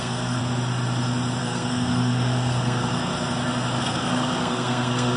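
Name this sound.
train horn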